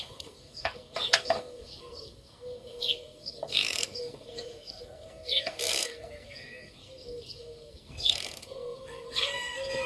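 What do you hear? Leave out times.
Small birds chirping in short, repeated calls over a low, wavering cooing of pigeons that runs throughout.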